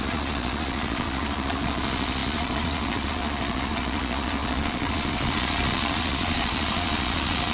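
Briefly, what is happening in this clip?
Vertical band sawmill running steadily while its blade cuts through a thick, hard teak beam.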